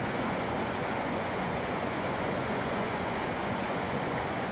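Shallow creek water running steadily over rocks in a riffle.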